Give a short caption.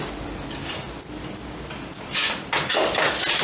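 A four-shaft floor loom being worked.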